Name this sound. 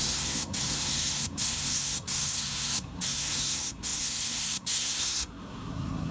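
spray gun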